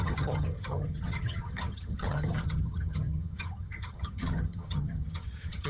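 Sea water lapping and slapping against the hull of a small boat in irregular splashes, over a low rumble.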